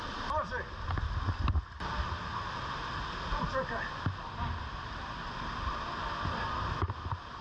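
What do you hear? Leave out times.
Steady rush of a fast, swollen mountain stream through a narrow rock canyon.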